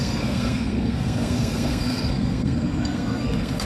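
London Underground train heard from inside the carriage: a steady rumble with a thin, high wheel squeal that fades a little over two seconds in, then a few sharp clicks near the end.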